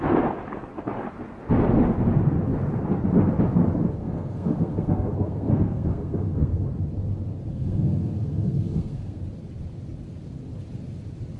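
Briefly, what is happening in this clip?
Thunder.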